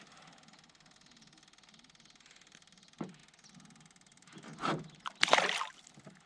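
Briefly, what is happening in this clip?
Water sloshing and splashing around a canoe.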